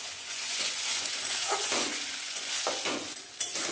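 Grated papaya and potato frying in ghee in a metal kadai while a spatula stirs it: a steady sizzle with repeated scraping strokes of the spatula against the pan, and a sharp tap near the end.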